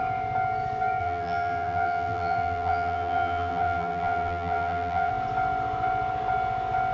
Xingzhu St., East Dist., Hsinchu City - in the railroad crossing
In the railway level road, Traffic sound, Train traveling through
Zoom H6 +Rode NT4
Hsinchu City, Taiwan, 13 February 2017